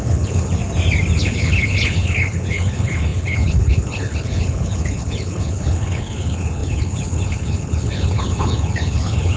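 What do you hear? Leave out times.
Birds chirping and calling over insects in open country.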